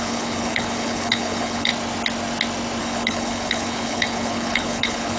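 iPhone on-screen keyboard clicks, about a dozen short faint ticks at an uneven typing pace, as a Wi-Fi network password is typed in.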